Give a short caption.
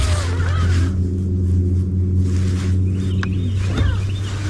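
Electric bow-mount trolling motor humming steadily as the bass boat moves.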